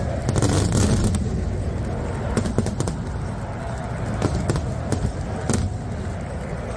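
Fireworks going off over a stadium, with irregular sharp bangs and pops scattered across a dense, steady low rumble.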